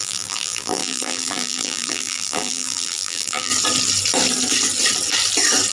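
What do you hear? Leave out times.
Curry leaves, garlic, shallots and whole spices frying in a little coconut oil in a metal pan.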